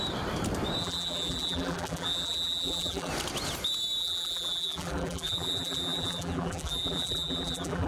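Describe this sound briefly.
Steady rushing noise of a moving vehicle and wind.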